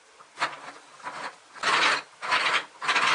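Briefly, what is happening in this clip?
Wooden toy gears and jigsaw-edged puzzle tiles scraping against each other and the tabletop as they are handled and turned, in short rasping strokes.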